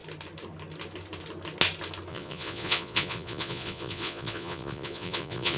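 Burning charcoal, fanned hard, crackling and bursting under a wire grill: a rapid, irregular run of sharp snaps and pops, the loudest about one and a half seconds in. The coals are spitting embers.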